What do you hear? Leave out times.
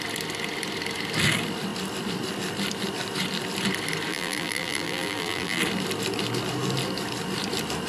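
A fine steel setting tool working the gold around the small stones of a pavé ring, with small scrapes and clicks over a steady hum.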